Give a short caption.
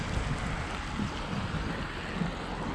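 Wind buffeting a bike-mounted camera's microphone while cycling on a wet, snowy cycle path, a steady rumble and rush with tyre hiss on the wet surface.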